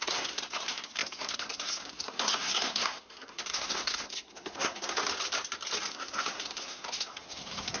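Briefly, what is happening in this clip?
Industrial shredder's rotating cutters crunching through printers: a continuous clatter of cracking plastic and snapping metal parts.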